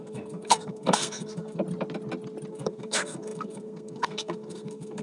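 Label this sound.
breathing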